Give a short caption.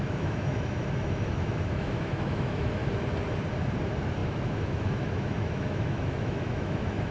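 Steady cockpit noise of an Airbus A320 taxiing: an even rush with a low hum, no distinct events.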